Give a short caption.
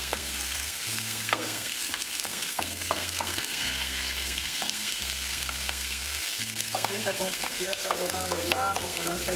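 Chopped onion sautéing in a stainless steel pot, sizzling steadily while a wooden spoon stirs it, scraping and now and then clicking against the pot.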